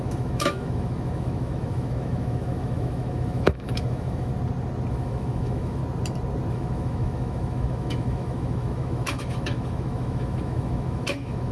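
Scattered metal clicks and snaps of pliers and a screwdriver working half-inch knockout seals out of a metal electrical box, the sharpest snap about three seconds in. A steady hum runs underneath.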